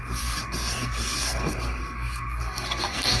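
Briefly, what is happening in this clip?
Paper scraps being handled: quiet rustling and sliding of paper.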